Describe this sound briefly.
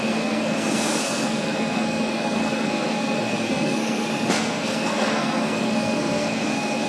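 High-speed stretch film production line running.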